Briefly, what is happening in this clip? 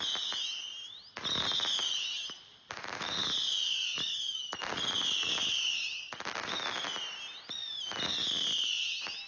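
Saturn missile battery firing a rapid string of high whistling rockets, with crackle from their glitter tails.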